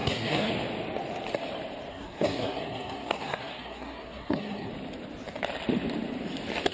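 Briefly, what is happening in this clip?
Ice-hockey skate blades scraping and carving on rink ice, broken by about six sharp cracks of pucks hitting sticks and the boards during a warm-up.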